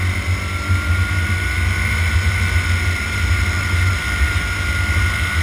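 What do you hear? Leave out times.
Racing kart engine at full race pace, its note climbing on the straights and dropping back for the corners several times, with a heavy low rumble of wind buffeting the onboard microphone.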